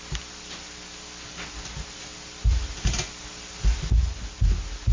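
Irregular dull low thumps and knocks starting about two and a half seconds in, after a quiet stretch: a tablet being handled and tapped on a desk, picked up by the microphone.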